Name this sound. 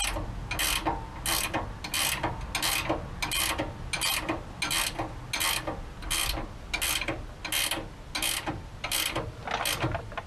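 ratchet wrench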